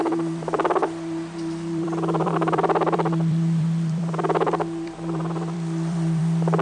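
Guinea pig purring: about five bursts of rapid, fluttering pulses, most of them short and one lasting over a second about two to three seconds in. A steady low hum runs underneath throughout.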